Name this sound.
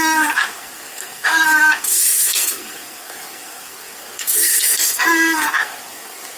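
camera lens motor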